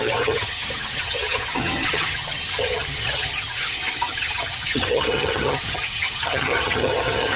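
Water running steadily from a bathroom sink tap, as in rinsing a razor during a wet shave.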